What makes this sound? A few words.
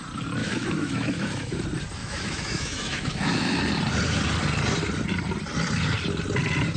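leopard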